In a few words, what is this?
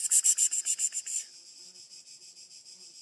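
cicada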